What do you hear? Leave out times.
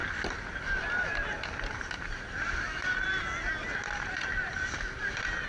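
Outdoor ice hockey play: several sharp clacks of sticks and puck.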